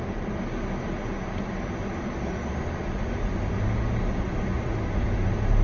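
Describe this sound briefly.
Car engine and tyre noise on a snow-packed road, heard from inside the cabin.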